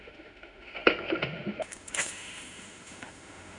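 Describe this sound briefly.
Water splashing and lapping around a small fishing boat, with scattered sharp knocks and clicks from the boat and fishing tackle.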